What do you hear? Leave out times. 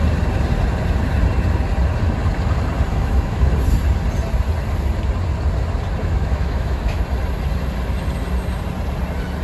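GB Railfreight Class 50 diesel locomotive, with its English Electric 16-cylinder engine, pulling away along the line. Its low engine rumble fades slowly as it draws off.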